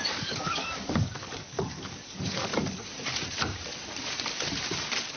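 Leafy branches rustling and snapping as young orangutans handle nest-building material, with a few short animal calls in the middle and thin bird chirps near the start.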